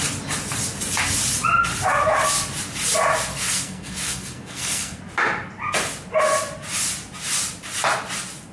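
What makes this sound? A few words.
broom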